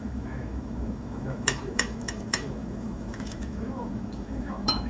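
Metal knife and fork clicking against a ceramic plate while cutting a cooked ground-meat patty, all faint: four quick clicks a little past one and a half seconds in, and one more near the end.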